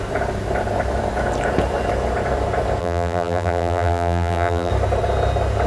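Electrically heated boiler of a model steam boat under test: irregular small ticks and crackles, as of water starting to boil, over a steady hum, with one sharp knock about one and a half seconds in.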